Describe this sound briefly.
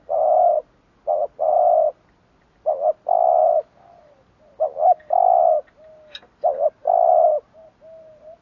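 Spotted dove cooing.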